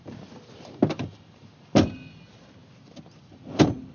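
Second-row seat of a Toyota Avanza being folded: three short knocks and clicks from the seat latch and folding seatback, about a second in, about two seconds in, and near the end as the seatback comes down flat.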